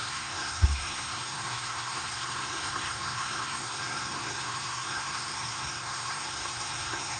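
Bathroom sink tap running steadily, an even hiss of flowing water, with a brief low bump about half a second in.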